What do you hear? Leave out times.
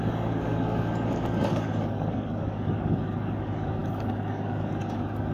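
Captain 28 HP compact tractor's diesel engine running steadily under load while pulling a disc plough through the soil.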